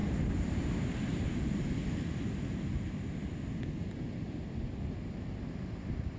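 Wind buffeting the microphone in a steady low rumble, over the hiss of surf breaking on the beach.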